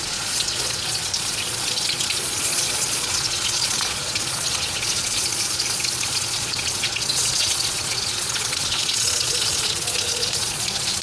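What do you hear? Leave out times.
Pieces of marinated vegetarian mock meat sizzling and crackling as they fry in hot oil in a pan.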